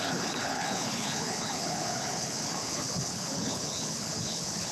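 Steady high-pitched insect drone from the surrounding trees, with faint distant voices drifting across the field.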